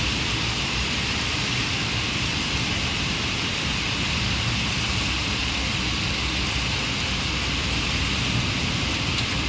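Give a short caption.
Heavy rain falling in a steady hiss.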